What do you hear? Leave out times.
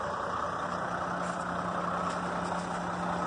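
Ford L8000 truck engine idling steadily, an even low hum.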